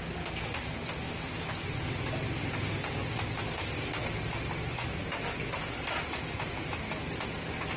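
Battered pieces deep-frying in a large wok of hot oil. A metal slotted spatula makes sharp, irregular clicks and taps against the pan several times a second. Under it runs a steady low hum like an engine.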